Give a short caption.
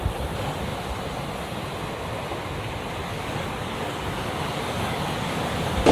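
Sea surf washing up a pebble beach, with wind buffeting the microphone.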